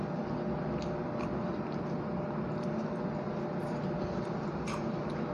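Eating by hand: fingers squishing rice and fish curry on the plate and mouth chewing sounds, heard as a few soft clicks and squishes over a steady background hum.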